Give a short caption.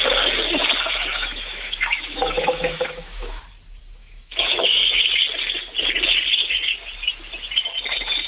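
Water running and splashing from a tap as a man washes his face, heard through a telephone line.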